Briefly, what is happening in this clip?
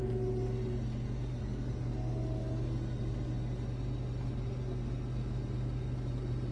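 Combine harvester running, heard from inside its cab: a steady low engine hum.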